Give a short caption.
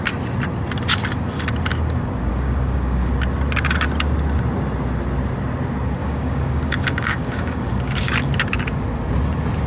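Small plastic toy trucks being handled: scattered light clicks and short rattles as they are picked up, turned in the hand and set down, over a steady low hum.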